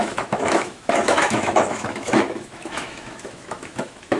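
Low plastic stools knocking and scraping on the floor as they are set down and sat on, an irregular run of clatters.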